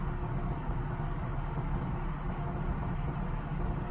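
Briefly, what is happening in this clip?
Tracked hydraulic excavator's diesel engine idling steadily, a low rumble.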